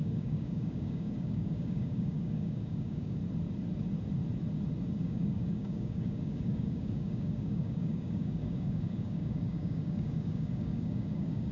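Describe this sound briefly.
Steady, deep cabin rumble of a Ryanair Boeing 737's jet engines and rushing airflow, heard from a seat beside the engine during the descent to land.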